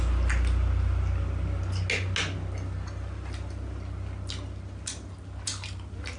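Metal forks clicking and scraping on plates as two people eat momos, with wet chewing sounds; the two sharpest clicks come about two seconds in, with a few fainter ones later. A steady low rumble runs underneath and fades near the end.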